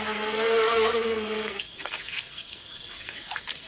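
A flying insect buzzing on one steady pitch, cutting off abruptly just under two seconds in. Faint scattered clicks follow.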